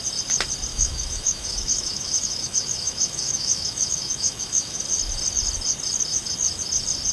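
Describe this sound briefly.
Steady chorus of crickets trilling in a fast, even pulse, with a few faint clicks and low thuds.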